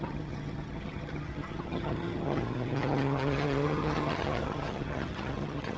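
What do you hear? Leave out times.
A 2005 Suzuki GSX-R1000's inline-four with a full Yoshimura exhaust system, running under way on the road. Its pitch climbs and drops back several times as the throttle is worked.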